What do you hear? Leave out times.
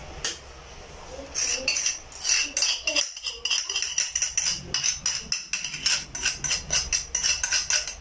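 A kitchen utensil scraping and tapping against a bowl in quick, repeated strokes as melted lard is scraped out into a frying pan.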